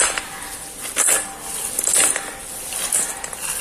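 Sprouted moong beans and grated carrot being tipped off a plate into a steel mixing vessel: a few short rustling patters as the food lands, the loudest at the start and about a second in.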